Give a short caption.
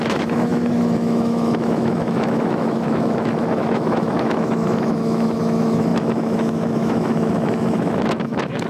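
Speedboats running at high speed: engine noise mixed with rushing water and heavy wind on the microphone.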